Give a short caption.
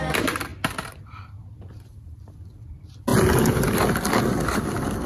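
Skateboard on asphalt.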